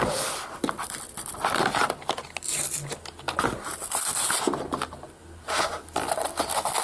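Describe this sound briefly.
A carded Hot Wheels blister pack being cracked open by hand: the clear plastic blister crackles and crinkles as it is pushed and pressed, and the cardboard backing tears as it is peeled away. The sounds come in irregular bursts with short pauses between them.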